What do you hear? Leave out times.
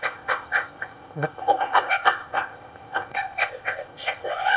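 African grey parrot mimicking laughter: a quick run of short 'ha' sounds.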